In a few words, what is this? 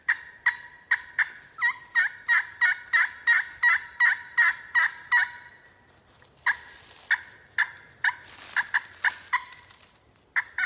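turkey call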